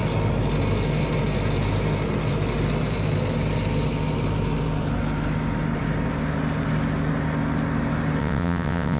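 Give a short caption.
IRUS Deltrak 2.5 remote-controlled tracked slope mower running steadily with its front flail mulcher, the engine holding an even pitch.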